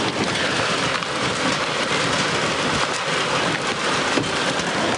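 Heavy rain mixed with hail pelting down, a steady dense hiss full of small hits, heard through an open car door.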